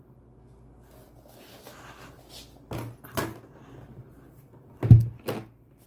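Knocks and bumps from a reborn doll being set down into a plastic baby bathtub: a pair of knocks a little past halfway, then a louder pair near the end.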